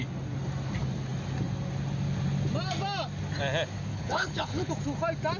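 Car engine and road noise heard from inside the cabin while driving: a steady low drone. Men's voices talk over it from about halfway through.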